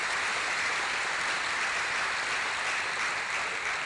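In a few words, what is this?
applause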